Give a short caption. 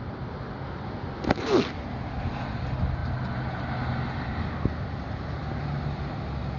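Gusty wind blowing through trees and over the microphone, a steady rushing noise broken by three brief loud bursts.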